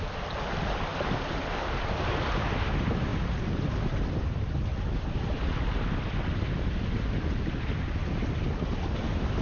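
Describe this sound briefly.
Wind buffeting the microphone over the rush of water along the hull of a sailboat under way in choppy seas.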